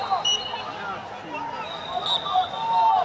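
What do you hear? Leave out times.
Wrestling-arena ambience: many voices of coaches and spectators shouting across a large hall.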